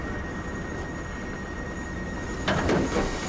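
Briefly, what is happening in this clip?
Road noise and wind rush from a pickup truck driving along a road, heard from the open truck bed.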